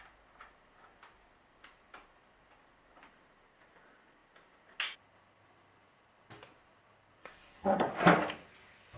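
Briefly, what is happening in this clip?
Hands handling bicycle parts and tools: scattered clicks, rattles and clinks of small metal and plastic pieces, coming in short clusters.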